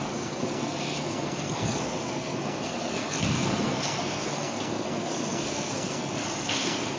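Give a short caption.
Forge-shop machinery around a mechanical forging press running as a steady, loud din.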